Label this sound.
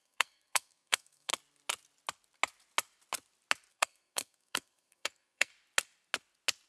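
hatchet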